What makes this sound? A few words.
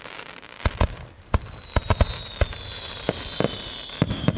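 fireworks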